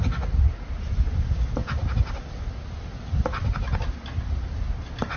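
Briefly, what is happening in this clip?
A round, chip-shaped scratcher scraping the coating off a scratch-off lottery ticket in short, uneven strokes.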